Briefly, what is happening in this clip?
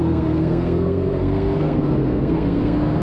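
Drift car engine heard from inside the cabin on a drift run. The revs sweep up and down over and over as the throttle is worked, under tyre squeal.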